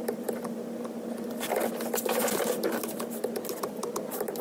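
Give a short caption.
Stylus tapping and sliding on a tablet's glass screen: many faint quick clicks over a low steady hum.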